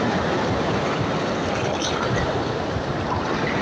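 Small sea waves washing over a rocky shore, with a steady wash of foaming water that slowly fades.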